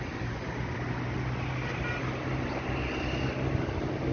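Road traffic on a winding hill road: passing vehicle engines make a steady low hum that grows gradually louder.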